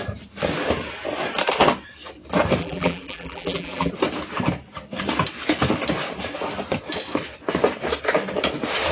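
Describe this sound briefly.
Fingers picking and peeling clear packing tape off a cardboard box and handling the cardboard: irregular scratching, crinkling and tapping, over a steady high hiss.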